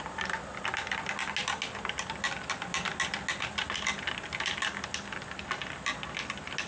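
A thin stream of liquid pouring into a full glass mug, heard as fast, irregular small clicks and pops, several a second.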